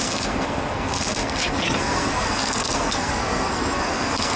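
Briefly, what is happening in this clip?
Kitchen scissors snipping fresh dill and parsley.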